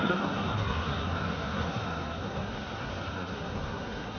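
Frankfurt U-Bahn train pulling into an underground station platform and braking to a stop, its running noise dying away gradually.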